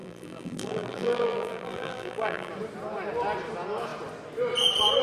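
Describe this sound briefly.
Indistinct voices of coaches and spectators calling out in a large echoing sports hall, with a few sharp thuds from the wrestling on the mat.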